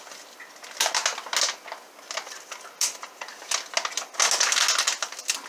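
Plastic pouch of precooked pork sausage crumbles crinkling and rustling in short bursts of sharp clicks as it is handled, with a denser flurry of crackles about four and a half seconds in.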